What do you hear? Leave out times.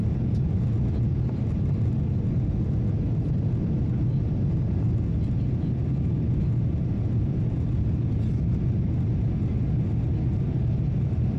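Steady low engine rumble.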